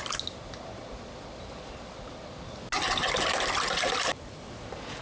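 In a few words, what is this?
whisk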